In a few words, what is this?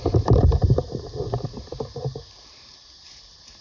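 rustling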